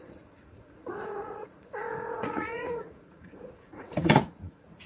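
An Oriental cat gives two drawn-out meows, the second longer and bending in pitch. A loud, sudden knock follows about four seconds in.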